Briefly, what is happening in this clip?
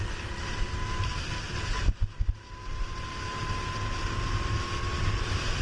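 Go-kart engine running at speed on the track, its note rising and falling with the throttle through the corners, over wind noise on the microphone.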